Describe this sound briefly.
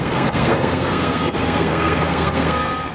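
Large wheeled log loader's engine running as the machine drives, a steady low drone with faint regular ticks.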